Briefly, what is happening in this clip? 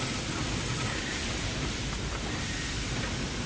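Steady hiss of factory background noise from machinery in a large hall, even and unbroken, with no distinct machine rhythm standing out.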